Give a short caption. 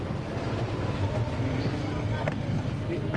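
Mercedes-Benz city bus engine running steadily with a low rumble, heard from its doorway and cabin.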